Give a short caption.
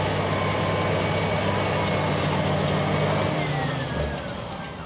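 Crawler bulldozer's diesel engine working steadily under load as the dozer pushes dirt with its blade.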